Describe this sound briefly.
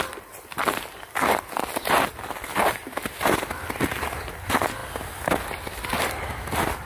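Footsteps of a hiker walking uphill at a steady pace on a trail of thin snow over rocks and pine litter, each step a short, evenly spaced crunch.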